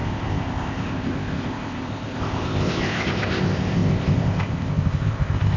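Yamaha MT-15's 155 cc single-cylinder engine idling, getting louder and beating in a regular pulse over the last second.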